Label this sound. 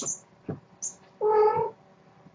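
kitten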